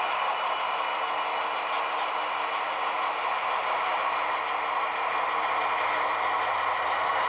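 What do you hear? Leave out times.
Sound-equipped HO scale model diesel locomotives moving slowly, their sound decoders playing a steady diesel engine sound through small on-board speakers.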